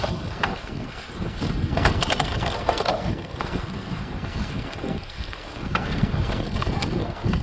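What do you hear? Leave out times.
Mountain bike rolling fast over a trail of fallen leaves and dirt: wind buffeting the microphone, with the tyres crunching and crackling over the leaves and the bike rattling over bumps.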